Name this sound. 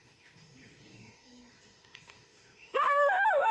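rooster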